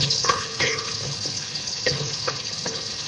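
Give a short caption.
Sliced onions sizzling in hot oil in a metal pot, stirred with a wooden spatula that knocks and scrapes against the pot again and again.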